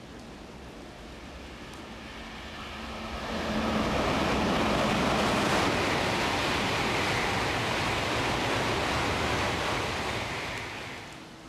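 A Shinkansen bullet train passing at speed on wet track: a rushing roar of air and wheels that builds over a few seconds, holds loud, then dies away near the end.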